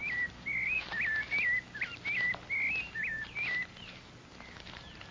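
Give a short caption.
Birds calling outdoors.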